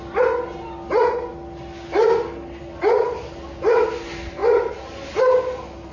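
Young kittens mewing: a steady series of short, falling calls, about one every second.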